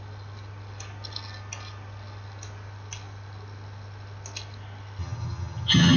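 A handful of scattered computer mouse clicks over a steady low electrical hum, then about six seconds in a short, loud wordless vocal sound that falls in pitch.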